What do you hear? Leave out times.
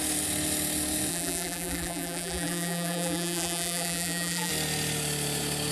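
Honda HRG465 walk-behind lawn mower's single-cylinder four-stroke engine running steadily under load as the mower cuts through tall, dry grass, its pitch wavering slightly as the grass loads the blade.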